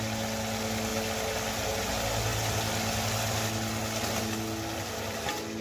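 Spice paste (masala) sizzling steadily in hot oil in a kadai, over a constant low hum. Near the end come a couple of soft knocks as fried potatoes and pointed gourd are tipped into the pan.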